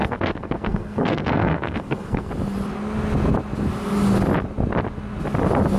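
Wind buffeting the microphone in irregular gusts over the steady hum of the drilling rig's running machinery, which fades in and out a few times.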